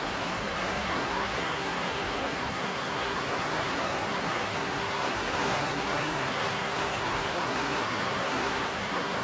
thunderstorm, Traffic Sound
Zoom H2n MS+XY